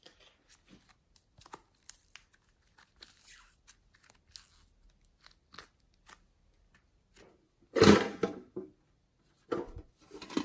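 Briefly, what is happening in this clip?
Hands handling clay, foam and plastic containers.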